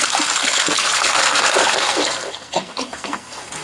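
Water pouring and splashing, which stops about two and a half seconds in, followed by a few light knocks.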